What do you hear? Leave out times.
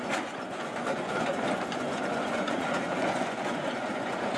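Steam roller driving past on the road: a steady rumble and clatter of the engine and its iron wheels and rolls.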